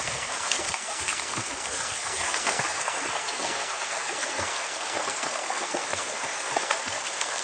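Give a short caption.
Small creek running.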